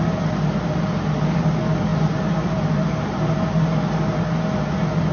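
Indoor spin bike's flywheel spinning steadily under pedalling: a continuous whir with a low hum.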